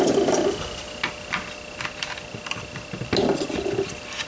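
Light clicks, taps and rustling handling noise as a hard HDPE plastic helmet shell and small plastic spring clamps are moved about and set down on a wooden workbench, with a knock right at the start.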